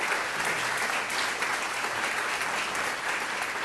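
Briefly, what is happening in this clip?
An audience applauding, a loud, steady round of clapping that greets a speaker who has just been introduced.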